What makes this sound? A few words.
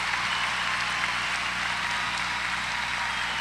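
applause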